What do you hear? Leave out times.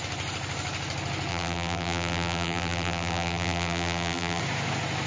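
Log band sawmill running, its blade cutting lengthwise through a teak log on the carriage.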